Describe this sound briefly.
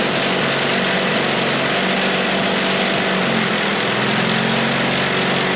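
Caterpillar D6 dozer's small gasoline pony (starting) engine starting up and running steadily.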